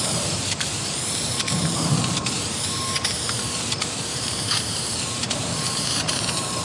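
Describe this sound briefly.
Aerosol spray can of clear satin lacquer hissing as it sprays, in repeated bursts with short pauses.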